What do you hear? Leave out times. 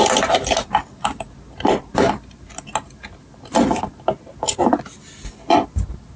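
Plastic Lego bricks clicking and rattling as they are handled and pressed together, in irregular clusters of sharp clicks.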